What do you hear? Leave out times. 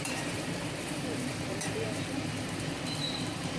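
A plastic spatula stirring dry fish frying in a steel wok, with a steady sizzle and a low hum underneath.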